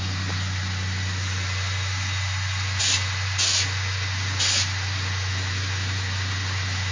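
Pickup truck's air suspension letting out three short hisses of air from its valves about halfway through, each a fraction of a second long, over the truck's engine idling steadily.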